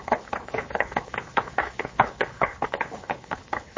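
Hand clapping by a small group, sharp separate claps at an uneven pace of about six a second.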